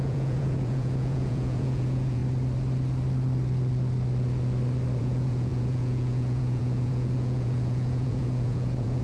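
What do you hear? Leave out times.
Agricultural spraying aircraft's engine and propeller running at a steady cruise in low-level flight, heard close up from on top of the engine cowling: a strong, unchanging low drone over a haze of rushing noise, with a fainter higher tone that swells a little a couple of times.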